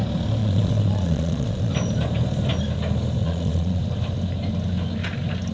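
Mahindra 575 tractor's four-cylinder diesel engine running steadily as it tows an empty steel trolley, with a few short clicks over the engine hum.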